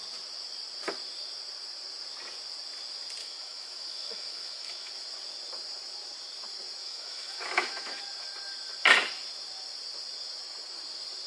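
Steady high-pitched chorus of insects, with a few light knocks: one about half a second in and two more about two-thirds of the way through, the second the loudest.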